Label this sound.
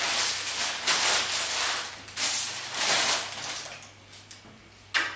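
cabinet drawer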